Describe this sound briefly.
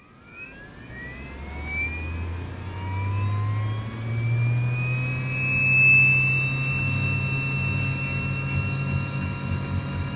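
Radio-controlled scale NH90 helicopter starting up.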